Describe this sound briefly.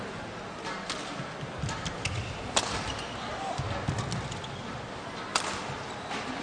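Badminton rally.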